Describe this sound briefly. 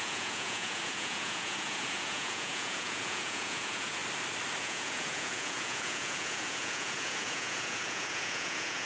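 A rain-swollen river in flood rushing over rock ledges: a loud, steady rush of whitewater.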